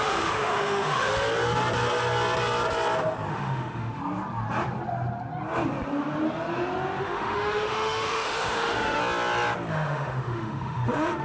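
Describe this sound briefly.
Ford Mustang drift car's engine revving hard, its pitch rising and falling again and again as it is held in a slide, with tyres squealing and skidding.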